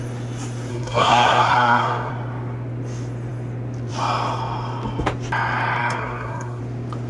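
A man breathing in and out heavily three times, the first breath the longest, as he smells a box of pungent fermented skate (hongeo). A steady low hum runs underneath.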